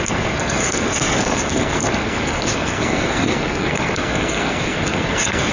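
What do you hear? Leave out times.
Irregular light taps and clicks, with a few louder ones scattered through, as a blue-streaked lory moves and pecks about the floor of its wire cage.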